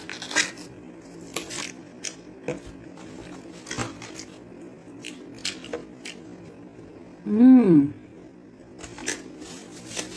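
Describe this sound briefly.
Close-up eating sounds from fast-food french fries and a sandwich: scattered small clicks, crackles and rustles of chewing and of handling the food and its paper packaging.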